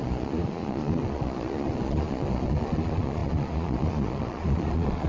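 Wind noise on the microphone, rising and falling, over the steady wash of ocean surf breaking on a beach.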